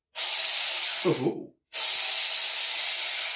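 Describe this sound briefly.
Saker battery-powered mini chainsaw run with no load in two short bursts, a loud steady hissing whir that starts and cuts off abruptly each time. A brief grunt of a man's voice sounds during the first burst.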